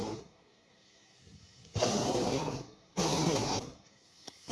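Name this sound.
balloon burner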